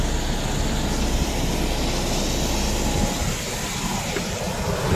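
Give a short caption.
Wind buffeting the microphone on an open ship's deck, with sea wash, over a steady low hum from the ship's engines.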